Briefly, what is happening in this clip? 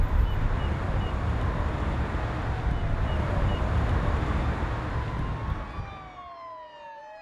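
An emergency-vehicle siren wailing.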